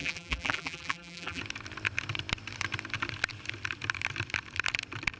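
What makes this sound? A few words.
ATV engine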